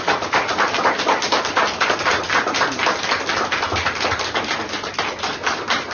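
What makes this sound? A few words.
applause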